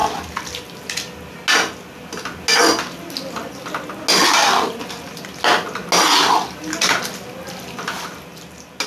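Metal ladle knocking and scraping against a metal cooking pan while stirring spinach, about eight sharp clanks at irregular intervals, some drawn out into short scrapes.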